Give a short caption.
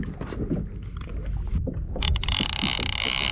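Sea water lapping and splashing around a fishing kayak, with wind rumbling on the microphone.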